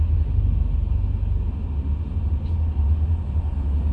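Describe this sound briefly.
Volvo diesel engine of a double-decker bus idling, a steady low rumble.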